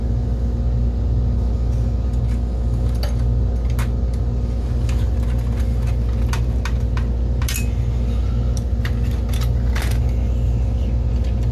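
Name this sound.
screwdriver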